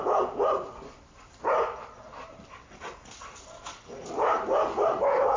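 A dog barking: a quick string of barks at the start, a single bark about one and a half seconds in, then a fast run of barks from about three and a half seconds in.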